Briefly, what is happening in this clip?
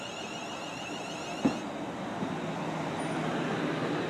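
A London Northwestern Railway Class 350 electric multiple unit pulling into a station platform, its running noise growing louder as the carriages come alongside.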